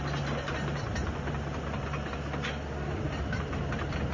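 Komatsu PC60 mini excavator's diesel engine running steadily, a constant low hum with a light rattle over it.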